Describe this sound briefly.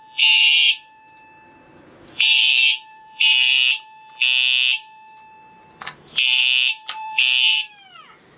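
Simplex TrueAlert horn and TrueAlert chime sounding together in sync on code 3, the temporal-three pattern.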